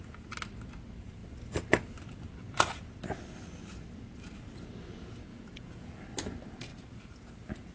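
Palm IIIxe PDA's plastic case clicking as it is handled and pried open with a plastic pry tool: a few sharp clicks, the loudest about one and a half and two and a half seconds in, with softer scattered ones later.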